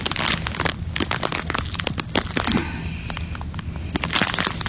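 Clear plastic bags of resin diamond-painting drills crinkling as they are handled, in irregular clicks and rustles, with a louder burst about four seconds in.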